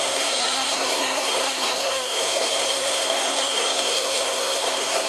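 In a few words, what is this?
CNC router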